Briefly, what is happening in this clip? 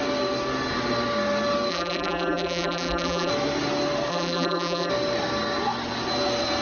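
Eureka AirSpeed Exact Pet upright vacuum cleaner running steadily as it is pushed over carpet: a rush of air with a steady motor whine.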